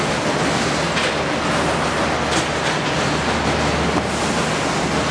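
Steady factory-floor noise in a fish-processing hall: a constant low machinery hum under an even hiss, with a couple of faint clicks.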